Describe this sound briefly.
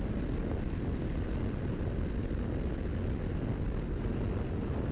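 Steady rush of wind buffeting the microphone, over the running engine and tyres of a Honda NC750X parallel-twin motorcycle cruising at an even highway speed.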